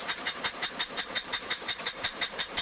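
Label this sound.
hammer on anvil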